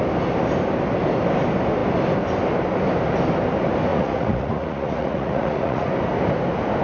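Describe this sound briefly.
Nagoya subway 5050-series train running between stations, heard from inside the car: a steady rumble of wheels and running gear with faint, regular clicks of the wheels over the rail joints.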